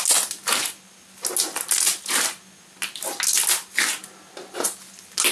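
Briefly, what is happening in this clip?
Thick white PVA-glue slime being kneaded, squeezed and pressed by hand, giving irregular clusters of sticky clicks and pops.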